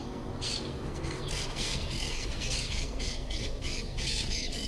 Barrio Histórico, Colonia del Sacramento, Uruguay - Plaza mayor
Plaza mayor, muchas cotorras y algun auto que pasa. cerca de un restaurante done la gente come